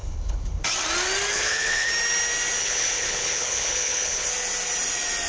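Angle grinder starting about half a second in, its whine rising as the motor comes up to speed and then running steadily while it grinds a brake light bracket.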